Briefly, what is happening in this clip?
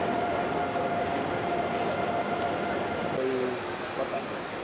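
Train noise.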